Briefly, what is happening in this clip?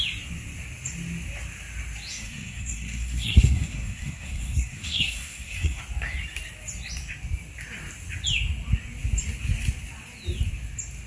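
Small birds chirping over and over, short quick downward-sliding chirps, over a steady high hiss.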